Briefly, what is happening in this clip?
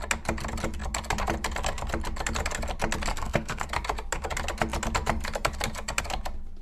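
Continuous typing on a 1995 Apple Extended Keyboard II (M3501) with dampened white ALPS switches: a dense stream of key clicks with a few brief pauses.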